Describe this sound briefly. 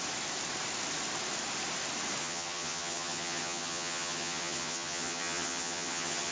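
Heavy rain falling steadily: a loud, even hiss with no letup.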